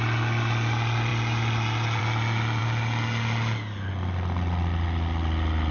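Case IH 1455XL tractor's diesel engine running hard under heavy load, pulling the sled with its front wheels lifted. About three and a half seconds in, the sound drops suddenly to a lower engine note that then slowly climbs.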